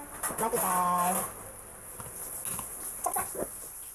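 A person's voice holding one drawn-out syllable about a second in, then two short sharp clicks near the end.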